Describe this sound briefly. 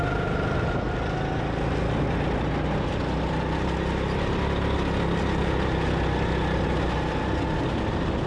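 Go-kart engine running at speed, heard close up from the kart itself, with a steady rush of noise.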